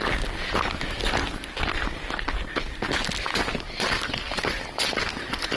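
Footsteps of a person walking at a steady pace on a dirt path strewn with dry leaves, about two steps a second.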